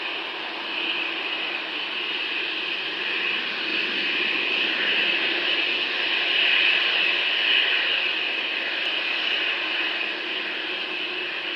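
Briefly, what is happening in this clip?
A Boeing 747's four jet engines at takeoff power as it lifts off and climbs away.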